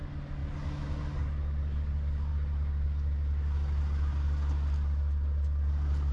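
Scania S770's 16-litre V8 diesel engine running at low revs, heard inside the cab as a steady low drone during a slow manoeuvre; it dips briefly in the first second or so, then holds steady.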